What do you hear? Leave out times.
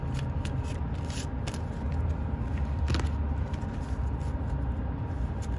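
Embroidered Tarot 2.0 cards being shuffled overhand by hand, not riffled: a run of soft, irregular card clicks and slides.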